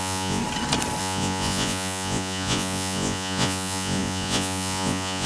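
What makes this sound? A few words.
wind and rain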